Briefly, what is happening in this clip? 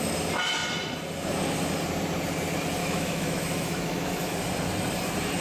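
A duplex lock forming machine running steadily, its electric motor and forming rolls humming and rattling as a sheet-metal edge is rolled into a duplex lock.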